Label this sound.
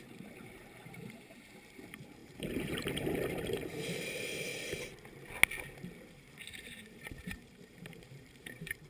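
scuba regulator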